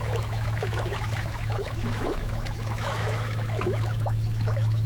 Nötö - Evening swim on Nötö
Going for a swim on the 21st of June 2021 just after 7pm just below the windmill on Nötö, in the Finnish archipelago.
Lounais-Suomen aluehallintovirasto, Manner-Suomi, Suomi / Finland, 21 June 2021